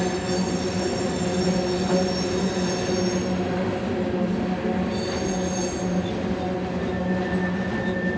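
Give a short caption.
Loaded coal hopper cars of a heavy freight train rolling slowly upgrade over a steel trestle: a steady low drone of wheels on rail.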